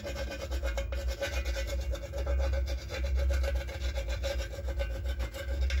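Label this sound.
glue spreading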